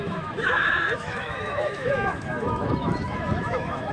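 Footballers shouting and cheering in celebration at the end of the match, with one loud shout about half a second in over the general babble of voices.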